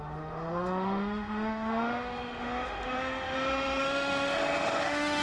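Yamaha MT-09's three-cylinder engine accelerating hard at full throttle, the rider pulling a power wheelie. The engine note climbs in pitch over the first two seconds, holds high and rises slowly, then drops off near the end.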